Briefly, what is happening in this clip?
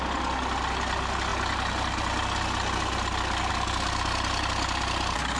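Freshly swapped-in Caterpillar diesel engine of a Ford cabover truck running steadily at idle after its first start, heard with the cab tilted open.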